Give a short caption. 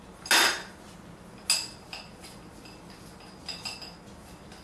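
Metal clinks and knocks as a split rim half of an electric scooter wheel is handled and worked out of the tire: about ten sharp hits, some ringing briefly.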